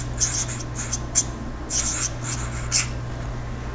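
Felt-tip marker writing on notepad paper: a quick run of short strokes as a word is written, stopping about three seconds in.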